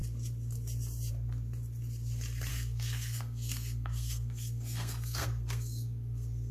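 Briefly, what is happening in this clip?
Dried, sky-blue dyed baking soda chunks crushed and crumbled between the fingers: a continuous run of dry crunches and crackles.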